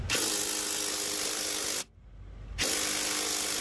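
Cordless drill driving a 10 mm socket on a long extension, run in two bursts of steady motor whir, the first about a second and a half, the second about a second, with a short pause between. The bolt does not loosen; the mechanic wonders whether the drill's battery is weak or the bolt is simply very tight.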